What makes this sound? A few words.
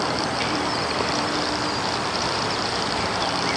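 insect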